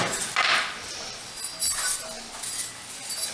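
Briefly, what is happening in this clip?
Metal parts of an old Victorian doorbell being handled: the bell and its coiled spring strip clink, knock and rattle at irregular moments, a few strikes leaving a short faint ring.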